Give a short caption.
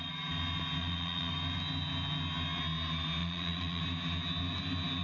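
RC model airplane engine idling steadily, with a thin, steady high whine over it.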